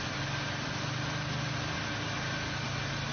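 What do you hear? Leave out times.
Steady low mechanical hum under an even, constant hiss.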